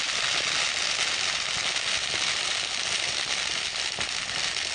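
Firecrackers going off in a dense, continuous crackle of many small bangs.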